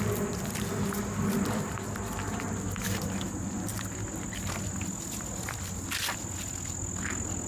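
A steady, high-pitched insect chorus trilling without a break, with scattered crunching footsteps on a gravel path and one louder scuff about five and a half seconds in.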